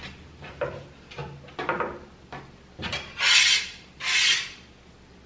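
Hands patting and rounding a ball of soft dough on a wooden table, with a few soft taps, then a metal bench scraper dragged twice across the end-grain wooden butcher-block top to clear stuck dough and flour. The two scrapes are the loudest sounds, each about half a second long.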